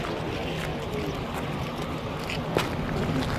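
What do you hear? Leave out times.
Footsteps on granite steps and gritty sand, irregular scuffs and steps, with other visitors talking indistinctly in the background.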